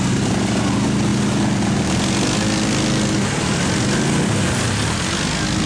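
ATV engine running steadily.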